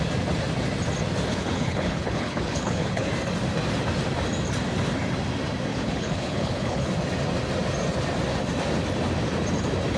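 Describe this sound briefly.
A CSX GE Evolution-series diesel locomotive passes with its engine running.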